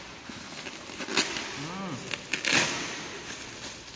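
Plastic shipping bag crinkling and rustling as it is torn and pulled off a cardboard shoe box, in a few sharper bursts.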